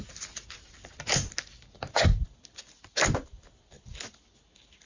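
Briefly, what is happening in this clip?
Glossy slime being worked by hand, giving irregular sharp pops and clicks between stretches of soft, sticky crackling.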